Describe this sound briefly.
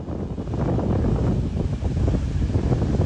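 Wind rushing and buffeting over a phone microphone on a beach.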